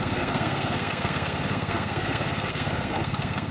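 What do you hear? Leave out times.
Small engine running steadily, with water splashing and churning loudly over it.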